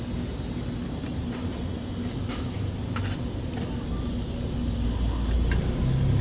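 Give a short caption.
Hand wrench tightening bolts on a Honda Wave S110 engine case: scattered, irregular sharp metallic clicks and clinks of the tool over a steady low hum.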